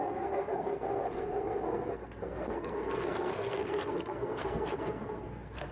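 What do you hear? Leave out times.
Tissue paper rustling and crinkling.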